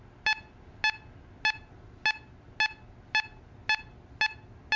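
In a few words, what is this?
metal detector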